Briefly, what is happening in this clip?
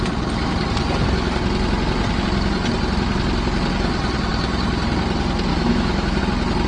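Small boat's engine idling steadily, a constant low hum, with a few faint knocks from handling the lobster pot.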